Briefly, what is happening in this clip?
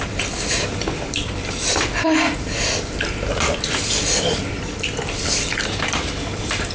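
Fingers mixing and scooping a wet salad on ceramic dishes: scattered small clicks and scrapes against the plate and bowl, with soft sounds of eating by hand.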